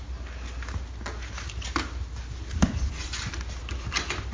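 Puppies moving about on towels and the pen floor: faint, scattered scratching and rustling of small paws and cloth, with one brief low sound about three seconds in.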